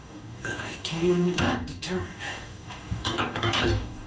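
Steel pipe wrench and wrecking bar clanking and clicking against a stuck bathtub drain flange as the flange is forced to turn, with one sharp metallic knock about one and a half seconds in and a quick run of clicks near the end. Short low voice sounds of effort come between the knocks.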